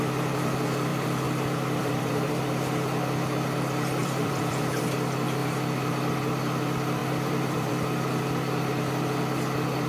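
A steady low hum that does not change.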